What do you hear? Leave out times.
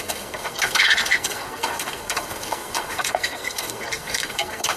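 Long-handled pooper scooper scraping and raking through wood shavings on a coop floor, with irregular clicks, knocks and rustles as it picks up droppings and bedding.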